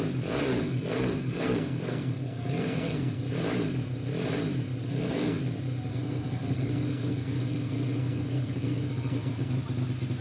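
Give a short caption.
Yamaha Vega ZR's four-stroke engine, swapped to a Mio cylinder at about 193cc, running steadily.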